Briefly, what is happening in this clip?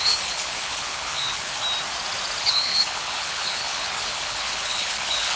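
Outdoor nature ambience: a steady hiss with short, high bird chirps scattered through it.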